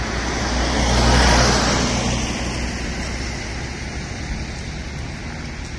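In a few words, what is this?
vehicle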